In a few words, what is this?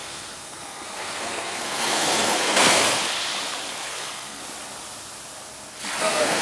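sea waves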